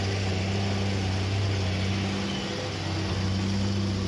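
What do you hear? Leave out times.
Heavy diesel engine of a Hyundai 215 hydraulic excavator running continuously at work.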